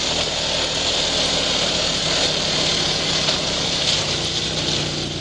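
ATV engine running steadily while riding along a dirt trail, over a steady rush of wind and trail noise.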